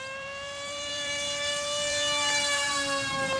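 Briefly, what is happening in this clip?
Electric motor and 7x5 propeller of an RC foam jet model whining at full throttle in flight.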